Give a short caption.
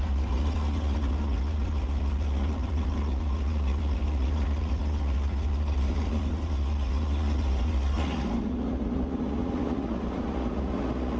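Holden 355 stroker V8 running on an engine test stand: the revs rise and fall a few times early on.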